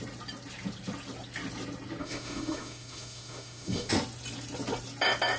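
Steady hiss of vegetables steaming and sizzling in a covered frying pan, with a few clatters of pots and dishes near the end.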